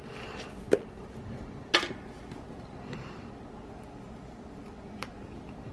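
A few light desk-handling sounds from planner crafting, paper and sticker being placed and pressed: two short sharp taps about a second apart, then a faint click later, over low room hiss.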